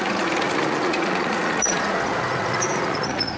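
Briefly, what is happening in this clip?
FV434 tracked armoured vehicle driving past under its own power, its engine running steadily.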